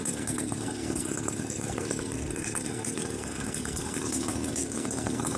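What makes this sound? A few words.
bicycle engine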